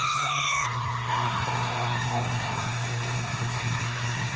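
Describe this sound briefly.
Emergency vehicle sirens wailing in slow rising and falling tones over a steady low rumble.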